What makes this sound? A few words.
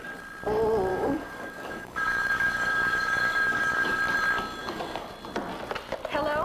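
telephone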